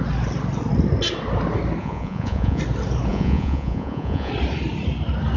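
Komatsu PC200 hydraulic excavator's diesel engine running steadily as it digs in river mud, with a few short knocks about one and two and a half seconds in.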